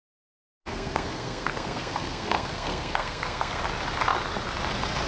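Silence for about a second, then outdoor background noise: a steady hiss with a low rumble and scattered light taps and clicks.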